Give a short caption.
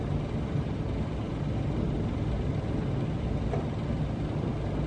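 Steady low room hum, with two faint knocks of a chef's knife cutting onion on a plastic cutting board.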